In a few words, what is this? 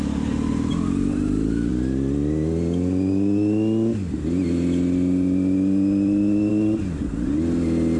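motorcycle engine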